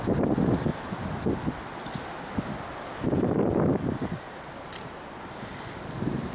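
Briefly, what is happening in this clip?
Wind gusting on the microphone in irregular bursts over a steady windy hiss.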